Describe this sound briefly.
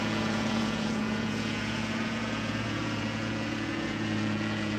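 Semi truck's diesel engine under full load, pulling a weight-transfer sled in a truck pull, running at steady high revs with a constant pitch.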